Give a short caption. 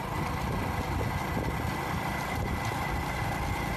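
Motorcycle running steadily while riding along a road: a steady engine hum under a rough, uneven low rumble of wind and road noise, with a few faint knocks.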